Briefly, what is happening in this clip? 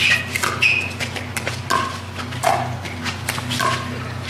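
A long pickleball rally.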